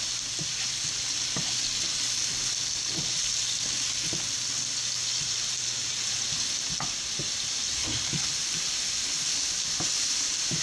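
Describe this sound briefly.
Onions and capsicum sizzling in oil in a white ceramic-coated frying pan as chilli powder is stirred in with a wooden spoon, the spoon scraping and knocking against the pan.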